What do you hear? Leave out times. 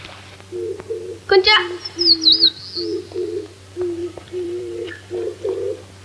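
A dove cooing in a long series of short, low notes.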